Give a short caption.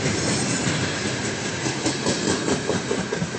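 Freight train wagons rolling past close by, steel wheels clattering over the rail joints.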